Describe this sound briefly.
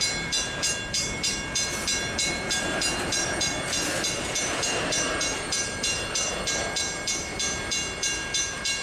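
Loaded covered hopper cars of a freight train rolling over a level crossing, with wheel and rail clatter and rumble. Over this, the crossing's WRRS mechanical bell rings on and on in rapid, even strokes, sounding the warning while the train passes.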